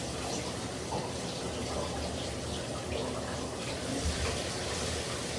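Shower running: a steady hiss of water spray that cuts off suddenly near the end.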